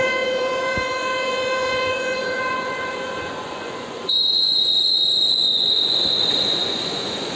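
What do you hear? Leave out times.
Start signals at an indoor swimming pool.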